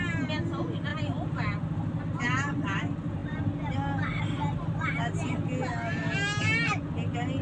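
Steady low engine and road drone heard from inside a moving vehicle's cabin, with people's voices talking over it.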